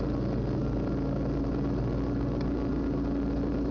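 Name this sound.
lawn mower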